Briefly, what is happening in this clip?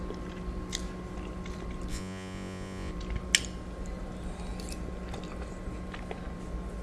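Close-miked chewing and wet mouth sounds of someone eating soft lobster ravioli in butter sauce.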